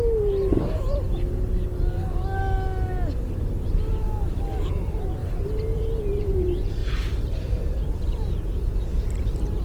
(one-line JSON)
{"title": "Unnamed Road, Louth, UK - grey seals soundscape ...", "date": "2019-12-03 10:08:00", "description": "grey seals soundscape ... generally females and pups ... bird calls ... pied wagtail ... starling ... chaffinch ... pipit ... robin ... redshank ... crow ... skylark ... curlew ... all sorts of background noise ...", "latitude": "53.48", "longitude": "0.15", "altitude": "1", "timezone": "Europe/London"}